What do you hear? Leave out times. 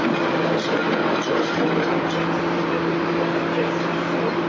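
A long freight train of autorack cars rolling past, with a continuous rumble and rattle of wheels on rail. A few faint held tones come and go over it.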